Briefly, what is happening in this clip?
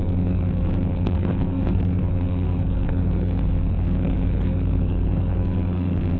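FPV racing quadcopter's motors heard as a steady, loud hum made of several fixed low tones, with a high whine that wavers slightly in pitch.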